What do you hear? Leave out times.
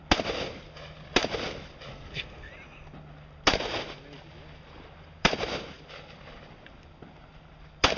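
AR-15-style rifle fired as single shots at a deliberate pace.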